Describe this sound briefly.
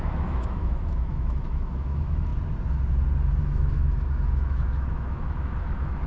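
Heavy truck's diesel engine heard from inside the cab, running with a steady deep rumble as the truck creeps along at low speed while parking.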